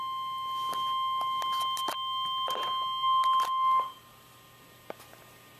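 Weather radio receiver sounding its warning alert: one steady high tone with several sharp clicks over it, cutting off about four seconds in. The tone signals an incoming Special Marine Warning broadcast.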